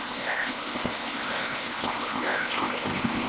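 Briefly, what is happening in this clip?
A mountain stream rushing and trickling steadily.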